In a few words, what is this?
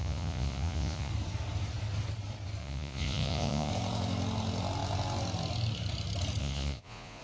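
vehicle engine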